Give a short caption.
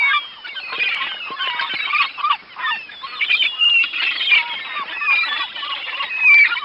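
A flock of gulls calling, many loud squawks overlapping.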